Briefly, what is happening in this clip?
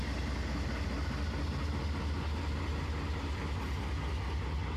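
Diesel engines of two GE C44EMi locomotives running as they pass close by at slow speed.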